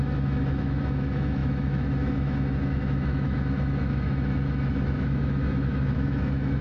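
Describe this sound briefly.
Steady low drone of a survey ship's machinery running at an even pitch and level, with a constant hum and a few higher steady tones above it.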